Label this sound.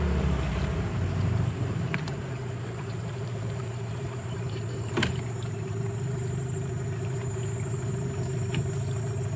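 outboard motor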